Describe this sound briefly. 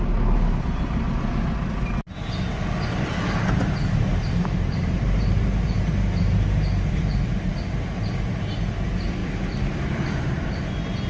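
Mahindra Scorpio N's 2.2-litre four-cylinder diesel engine idling, heard from inside the cabin as a steady low rumble.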